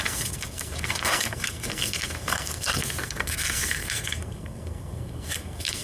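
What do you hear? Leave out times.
A sheet of metallic foil origami paper being folded and creased by hand: quiet crinkles and sharp taps scattered throughout, with a few longer rustling sweeps as folds are pressed flat.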